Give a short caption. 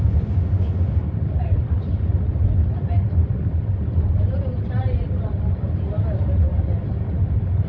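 Steady low rumble of a funicular car running on its track, heard from on board, with faint muffled voices in the background.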